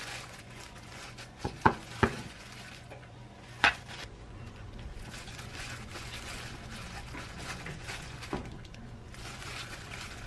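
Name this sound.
knife chopping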